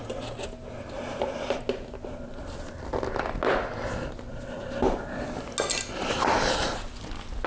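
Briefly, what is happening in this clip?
A tight mountain-bike tire bead being worked onto the rim by hand over a CushCore foam insert: rubber rubbing and creaking against the rim, with scattered sharp snaps and clicks as the bead is forced over.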